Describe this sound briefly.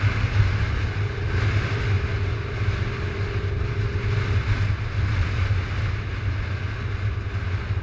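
Motorcycle cruising at steady speed.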